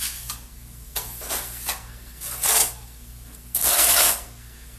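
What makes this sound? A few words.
trowel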